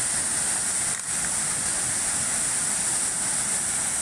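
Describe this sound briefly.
Waterfall plunging over rock ledges into a muddy pool: a steady, hissing rush of falling water.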